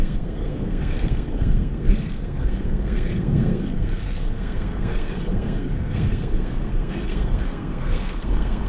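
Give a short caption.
Wind buffeting the microphone and tyre-on-pavement rumble from a bicycle moving along a road, with faint regular ticking throughout.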